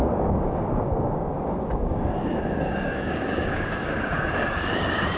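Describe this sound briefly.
Whitewater rushing and splashing around a kayak running a steep creek rapid, heard close on a camera mounted on the boat or paddler.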